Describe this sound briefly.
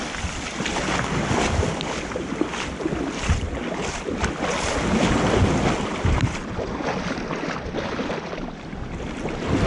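Ocean surf washing on the shore, with wind buffeting the microphone.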